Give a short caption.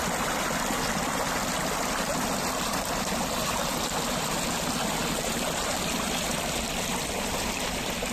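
Small woodland brook running and splashing over a little step of stones, a steady water noise that slowly grows fainter.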